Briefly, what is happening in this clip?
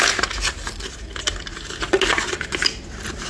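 Plastic blister pack of a diecast car crinkling and crackling as its glued bubble is pried and peeled off the cardboard backing card.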